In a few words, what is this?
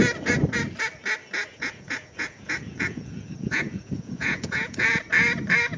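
duck call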